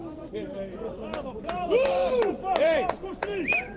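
Men shouting on the touchline after a goal, short rising-and-falling calls one after another, with a few sharp hand claps among them.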